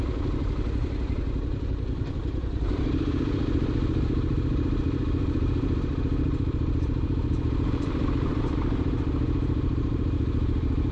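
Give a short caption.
Honda X-ADV's parallel-twin engine running steadily at an even pitch.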